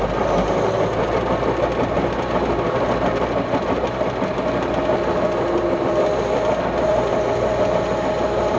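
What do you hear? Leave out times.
John Deere 6600 tractor engine running steadily under load, driving a rotary harrow combined with a seed drill, with a steady mechanical whir.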